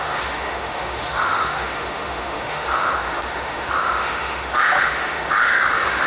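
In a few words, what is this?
crow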